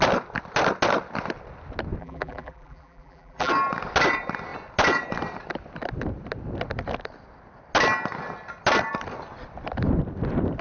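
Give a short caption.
A shot timer's short high start beep.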